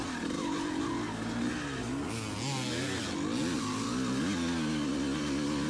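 Dirt bike engine being ridden on the throttle, its note rising and falling several times as the revs go up and down, then holding steadier and higher near the end.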